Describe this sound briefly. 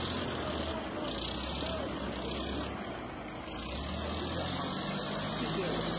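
Romanian-made farm tractors' diesel engines running hard under load in a tractor pulling challenge.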